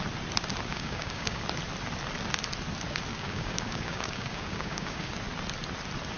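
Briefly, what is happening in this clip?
Steady rain mixed with a crackling fireplace, with scattered sharp pops and ticks.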